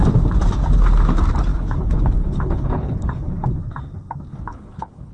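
A vehicle skidding out of control on a snow-covered road: a loud rumble of tyres and body sliding through snow that fades over the first few seconds as it slows. From about two seconds in, a light regular ticking comes about three times a second.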